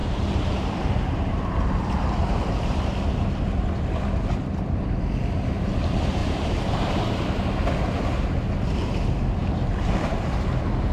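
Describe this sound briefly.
Wind buffeting the microphone over the wash of water, a steady rushing noise.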